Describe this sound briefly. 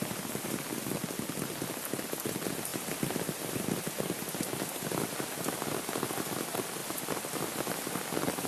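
Steady rain falling on an umbrella overhead and on a wet asphalt road: a dense, even hiss of countless small drop ticks.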